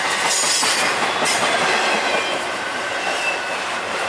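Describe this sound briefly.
Intermodal freight train of trailers on flatcars rolling past.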